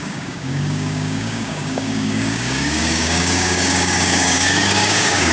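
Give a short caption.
Jeep 4x4 engines revving up and down as they work through deep sand, the pitch rising and falling again and again.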